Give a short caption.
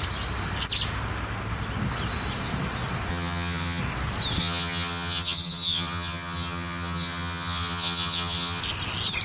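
Wild birds singing and chirping, a continual run of short, high trills and falling twitters from several birds, over a low, steady background rumble.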